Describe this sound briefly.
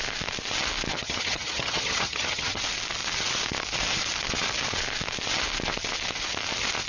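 Steady crackling hiss with scattered sharp clicks.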